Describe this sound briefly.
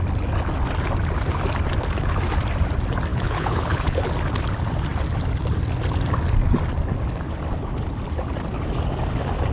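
Small sea waves lapping and washing over shoreline rocks, with wind rumbling on the microphone and a few small clicks.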